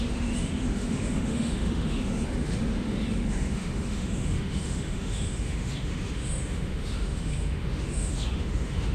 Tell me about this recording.
Stopping in the little woods in the city, birds mixed with the sounds of cars.